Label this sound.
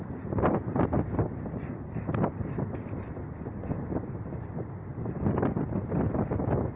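ship in ice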